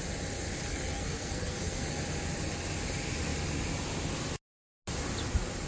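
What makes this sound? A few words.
ambient noise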